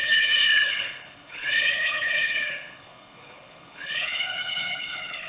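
A goat bleating: three long calls, each lasting over a second, with short gaps between them.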